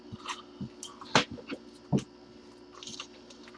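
Scattered light clicks and crinkles of trading cards, a plastic card holder and foil pack wrappers being handled, with two sharper clicks in the middle, over a faint steady hum.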